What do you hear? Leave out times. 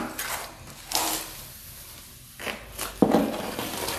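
Steel trowel scraping and spreading wet cement mortar over a concrete floor in irregular strokes, levelling a new layer.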